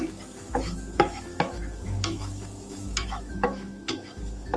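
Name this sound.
stirring pan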